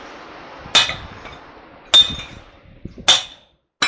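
Hammer striking a steel pin in a truck steering knuckle, driving it down: four sharp metallic blows about a second apart, each with a brief ringing, over a steady hiss in the first couple of seconds.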